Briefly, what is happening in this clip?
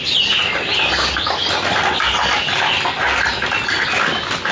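Plastic toys clattering and knocking together as a hand rummages through a cradle full of toys, with birds chirping throughout.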